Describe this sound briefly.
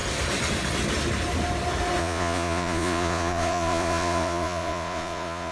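Freight train of tank cars and covered hoppers passing close by: steady wheel rumble and rattle with clicking over the rail joints.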